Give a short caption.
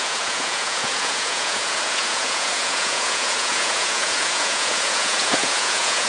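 Waterfall: a steady rush of falling water that holds even throughout.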